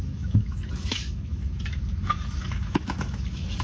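Slotted ice scoop skimming slush out of an ice-fishing hole: water dripping and splashing, with a few small taps, over a steady low rumble.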